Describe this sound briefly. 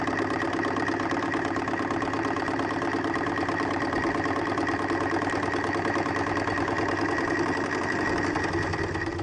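3-inch scale Case steam traction engine running as it is driven, a steady mechanical clatter with a fast, even beat.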